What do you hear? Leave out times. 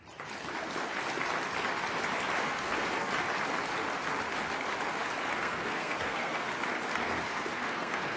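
The last piano note fades out.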